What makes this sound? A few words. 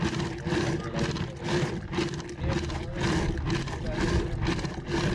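butter churn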